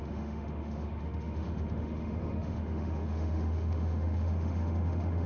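Ford car's engine and tyres on a wet road, heard from inside the cabin while driving. The low engine drone grows louder about two and a half seconds in as the car accelerates.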